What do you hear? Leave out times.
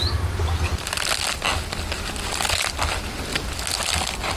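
Crisp leaves of a frilly leaf-lettuce head crinkling and rustling in the hands, in three short bursts.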